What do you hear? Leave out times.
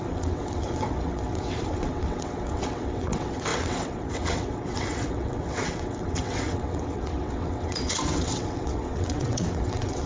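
Split oak firewood being handled and set into a wood-burning fireplace insert.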